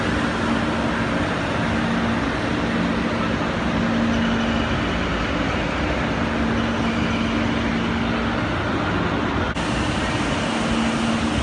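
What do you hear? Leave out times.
Steady ambient rumble and hiss of a large railway station hall, with a low hum that fades in and out.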